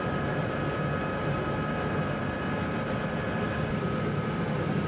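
Yulong XGJ560 vertical ring-die pellet mills running steadily while pressing sawdust into pellets: a loud, unbroken mechanical din with a constant high whine over it.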